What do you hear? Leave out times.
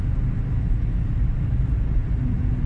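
Steady low rumble of a car driving at road speed, heard from inside the cabin: tyre, engine and wind noise.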